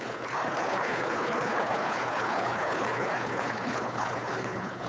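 A crowd applauding, dense steady clapping from many hands.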